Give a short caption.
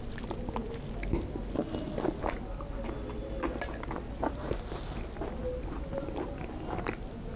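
A person eating close to the microphone: chewing and biting food.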